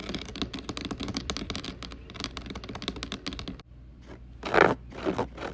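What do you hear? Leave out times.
Fast, dense tapping and scratching added over mimed hand movements as fake ASMR triggers, not made by the nails touching anything in the picture.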